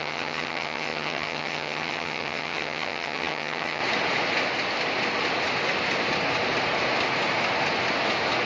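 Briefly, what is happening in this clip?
Many Sulzer Rüti weaving looms running together in a weaving shed: a loud, steady, dense mechanical clatter with no let-up.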